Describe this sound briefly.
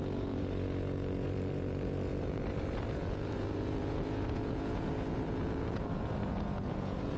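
Single-cylinder four-stroke dirt-track kart engine at racing speed, heard onboard.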